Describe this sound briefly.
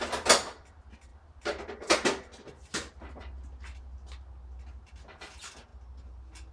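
Scattered knocks and clunks from a rider shifting on a lawn tractor's seat and climbing off, with the engine shut off.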